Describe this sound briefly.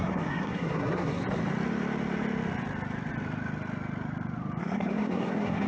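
Motorcycle engine running at riding speed with a steady note.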